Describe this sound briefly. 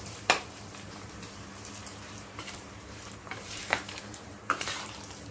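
Wooden spatula stirring a thick, mushy mix of jackfruit, coconut paste and curd in a nonstick pan, with soft scraping and three sharp knocks of the spatula against the pan.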